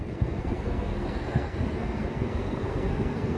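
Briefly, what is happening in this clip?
Street traffic: a motor vehicle's engine running nearby over a steady low rumble of street noise.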